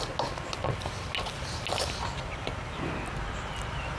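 A spoon stirring flour batter in a stainless steel mixing bowl, clinking against the metal in a few sharp, irregular knocks over the first three seconds.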